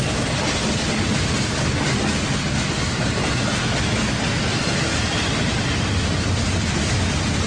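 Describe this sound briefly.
Double-stack intermodal well cars of a freight train rolling past: a steady rumble of steel wheels on the rails, with wheel clacks.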